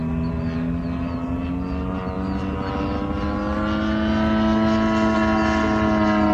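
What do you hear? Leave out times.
The 50–60cc gasoline engine of a Hangar9 Pitts S-2B radio-control biplane running in flight overhead.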